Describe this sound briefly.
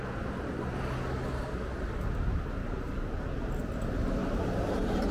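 City street traffic: a vehicle's low engine rumble.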